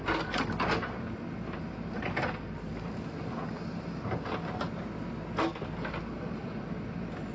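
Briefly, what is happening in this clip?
JCB backhoe loader's diesel engine running steadily at working speed, with scattered knocks and clanks from digging among rocks.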